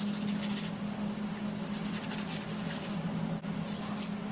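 Tap water running into a stainless steel sink while rubber-gloved hands squeeze and scrub a soapy sponge, over a steady low hum.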